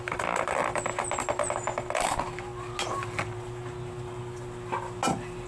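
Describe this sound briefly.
Eating and food-handling sounds close to the microphone.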